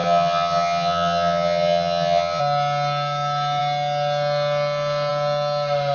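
Federal Signal Thunderbolt 1000T rotating-horn siren sounding the Attack signal: its wail climbs a little, holds a steady pitch, and begins to fall near the end, with a steady low hum beneath it.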